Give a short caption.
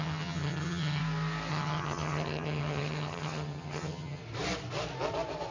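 Monster truck engine revving hard over and over, its pitch climbing and dropping, with bursts of sharp cracks in between.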